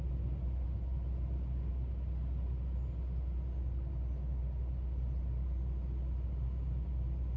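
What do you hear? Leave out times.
Steady low engine and road drone heard from inside a truck cab while driving on a highway.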